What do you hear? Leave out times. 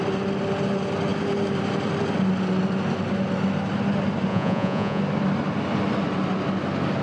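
Claas Jaguar 870 self-propelled forage harvester chopping maize, its engine and chopping gear running at steady working speed with a held hum, together with a Claas Arion 620 tractor and trailer running alongside.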